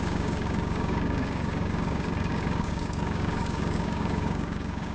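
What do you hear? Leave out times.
Iseki TK538 compact tractor's diesel engine running steadily under load while pulling a plough through grassland.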